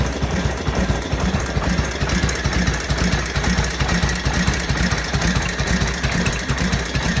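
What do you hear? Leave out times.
1946 Harley-Davidson WL's 45-cubic-inch flathead V-twin running after a kick start.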